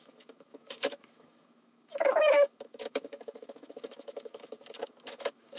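A cat meows once about two seconds in, the call trailing off into a rapid pulsing for a few seconds. A sharp click comes about a second in and a few more light clicks near the end.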